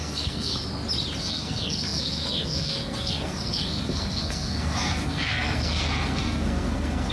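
Small birds chirping: a quick, busy run of short, high, downward-sliding chirps that goes on almost without a break.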